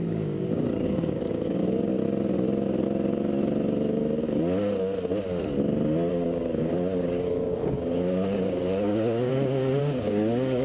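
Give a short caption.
Gas Gas 300 two-stroke dirt bike engine under way, revving up and dropping back again and again as the throttle is worked and gears are changed, its pitch climbing and falling many times.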